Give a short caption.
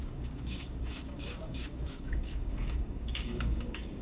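Ratchet wrench with a 14 mm spark-plug socket clicking as a spark plug is loosened.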